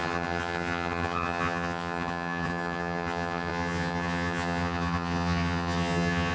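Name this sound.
tractor engine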